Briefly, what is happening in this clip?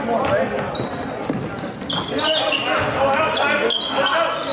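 Basketball bouncing on a hardwood gym floor during play, repeated knocks of the dribble, with voices calling out on the court, echoing in a large hall.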